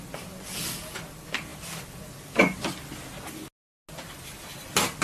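Chalk and a wooden ruler against a blackboard while nouns are being underlined: a few light, scattered knocks with a brief chalk scratch about a second in. The sound cuts out completely for a moment a little after three and a half seconds.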